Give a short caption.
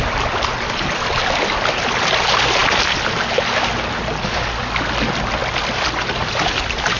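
Kayak paddle strokes through a shallow river riffle.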